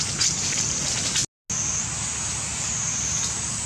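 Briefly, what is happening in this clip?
Outdoor background noise: a steady low rumble under a constant high-pitched whine.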